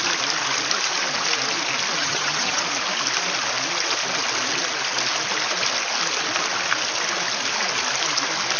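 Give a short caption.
Steady, even rush of flowing water, like a stream running continuously.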